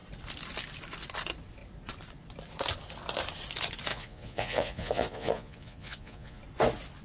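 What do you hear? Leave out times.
Trading card packs torn open by hand, their wrappers crinkling, with the cards inside rustling as they are handled.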